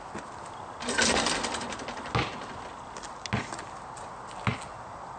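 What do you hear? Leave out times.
Basketball bouncing.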